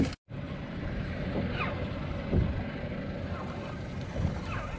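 Wind on the microphone and water against the hull of a small boat drifting on calm open sea, with a faint steady hum and a few short falling squeaks. A short thump right at the start is cut off by a moment of silence.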